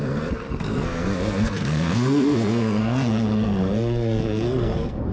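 Two-stroke dirt bike engine revving, its pitch rising and falling again and again with the throttle, over a steady rushing noise. The engine note fades near the end while the rushing goes on.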